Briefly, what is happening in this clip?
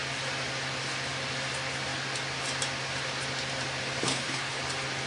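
A small motor running with a steady low hum.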